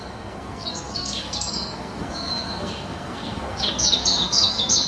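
Songbirds chirping: short, high, falling notes repeated in quick runs, becoming busier and louder about four seconds in, over steady outdoor background noise.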